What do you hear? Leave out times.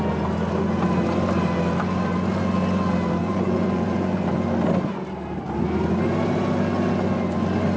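1942 Dodge WC21 weapons carrier's flathead six-cylinder engine running under way off-road, a steady drone.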